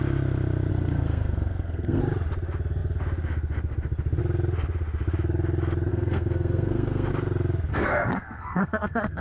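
Honda CRF110F pit bike's small air-cooled single-cylinder four-stroke engine running under way, the throttle opening and closing as it rides; near the end the sound turns choppy and uneven.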